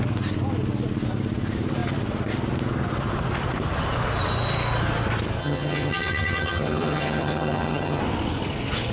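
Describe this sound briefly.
A vehicle engine running on the road.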